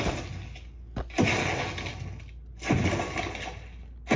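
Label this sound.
impacts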